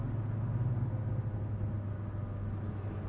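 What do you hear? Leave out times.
Car engine and road noise heard from inside a moving car on a winding road.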